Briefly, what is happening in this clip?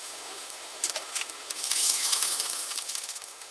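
Hot oil sizzling in an aluminium kadai as spices and chopped onions fry, with crackling pops and a steel ladle scraping and stirring against the pan.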